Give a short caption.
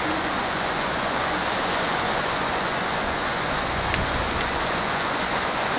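Steady rain falling, an even hiss with scattered sharp ticks of nearby drops.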